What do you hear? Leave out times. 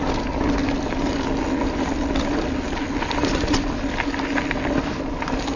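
Mountain bike rolling along a dirt trail: a steady tyre hum and rumble, with scattered small rattles and clicks from the bike.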